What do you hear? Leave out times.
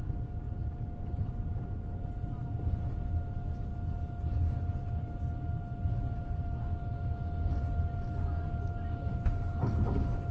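Passenger train running, heard from inside the carriage.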